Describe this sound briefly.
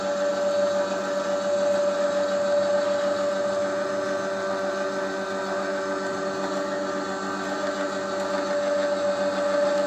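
Small electric screw oil press running steadily as it presses almonds for oil, a constant motor whine with a hiss over it.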